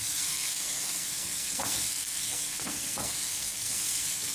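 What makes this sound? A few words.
frying pan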